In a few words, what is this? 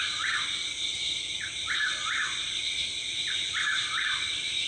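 nightjar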